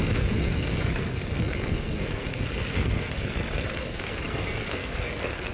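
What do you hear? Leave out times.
Wind buffeting an action camera's microphone during a downhill ski run, mixed with skis hissing and scraping over hard-packed snow. The rush surges and eases with speed.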